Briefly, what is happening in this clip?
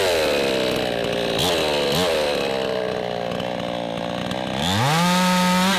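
Two-stroke Zenoah-clone chainsaw cutting wood, its revs repeatedly rising to full throttle and dropping back. At full throttle the pitch holds high but wavers as the chain bites into the log.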